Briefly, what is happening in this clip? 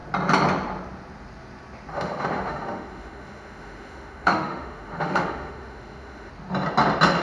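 Stainless steel frying pans shaken and slid back and forth on a gas range's burner grates to toss sautéing vegetables.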